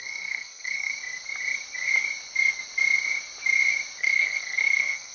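Crickets chirping as a night ambience, a rhythmic chirp about twice a second over a steady high-pitched insect trill, fading near the end.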